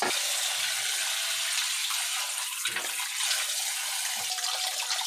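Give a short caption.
Tap water running and splashing into a steel bowl of raw chicken pieces in a stainless steel sink as the chicken is washed.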